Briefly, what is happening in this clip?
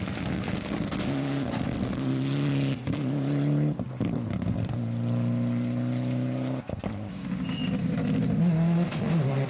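Several rally cars in turn revving hard through a loose-surface corner: engine pitch climbs steeply, cuts off and falls again with each gear change and lift.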